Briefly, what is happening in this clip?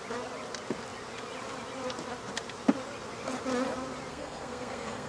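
A swarm of disturbed African honey bees buzzing, single bees flying close past with their pitch rising and falling. A few sharp knocks.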